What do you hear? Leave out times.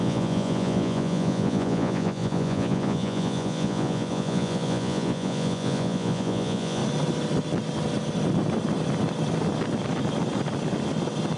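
MerCruiser 350 MAG MPI V8 inboard boat engine at full throttle, heard close in the engine bay.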